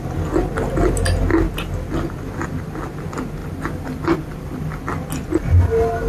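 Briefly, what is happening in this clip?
Close-miked chewing of broken slate pieces coated in red paste.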